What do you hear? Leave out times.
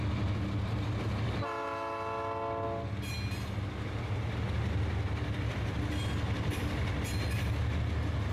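Several diesel-electric freight locomotives passing close by, their engines giving a steady, heavy rumble.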